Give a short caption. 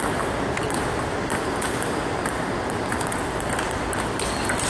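Table tennis balls knocking: many short, sharp clicks in irregular succession over a steady background hiss.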